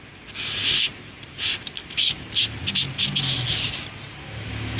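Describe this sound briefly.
Marker pen squeaking on a whiteboard in many short, irregular strokes.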